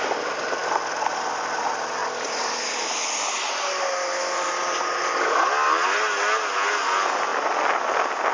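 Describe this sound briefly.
Snowmobile engine running under throttle across snow, nearly buried in a steady rushing noise of wind and snow.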